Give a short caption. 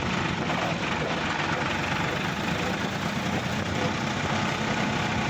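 Sonalika DI-50 RX tractor's direct-injection diesel engine running steadily as the tractor drives along, heard from the driver's seat.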